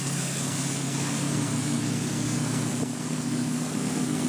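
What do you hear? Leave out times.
Towing ski boat's engine running steadily at speed, with the rush of spray and churned water from the wake.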